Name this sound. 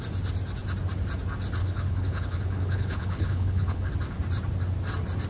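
marker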